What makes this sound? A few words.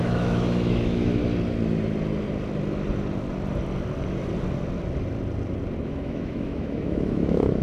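motorcycle engine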